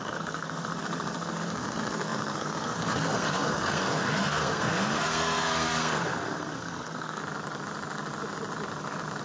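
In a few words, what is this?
model engine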